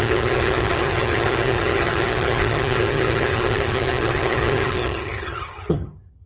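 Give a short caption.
Ninja food processor motor running at a steady high speed, blending garlic scapes, herbs and oil into pesto.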